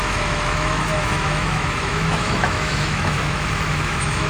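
A Cat hydraulic excavator's diesel engine runs steadily while its arm and grapple move against the wall.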